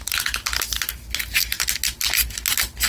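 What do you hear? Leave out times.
Plastic trading-card pack wrapper being torn open and crinkled by hand. It starts almost silent.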